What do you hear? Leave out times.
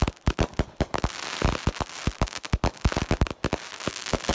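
A chain of Winda Fireworks 200-gram consumer cakes fused together, firing in a dense, continuous barrage of launch thumps and crackling bursts.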